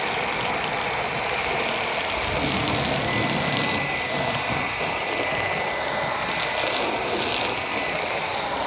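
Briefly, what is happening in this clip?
Steady spray of a SwiftJet hose-end foam gun, a jet of soapy water and foam from a garden hose splattering against a car's door and body panels.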